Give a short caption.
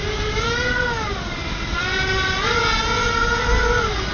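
Hobbyking Color 250 quadcopter's four brushless motors and propellers whining in flight, the pitch rising and falling over and over as the throttle changes.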